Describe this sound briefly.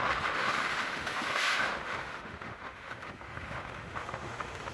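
Motorcycle engine running steadily at road speed, with wind rushing over the microphone.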